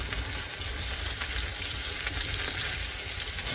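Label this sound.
frying onions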